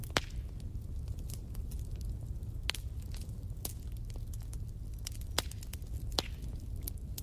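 Wood fire burning, crackling with irregular sharp pops, a few of them louder, over a low steady rumble.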